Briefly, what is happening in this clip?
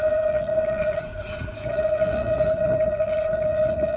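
Blackpool Boat tram No. 600 rolling around a tight curve of track, its steel wheels giving a loud, steady, single-pitched squeal over a low rumble from the rails.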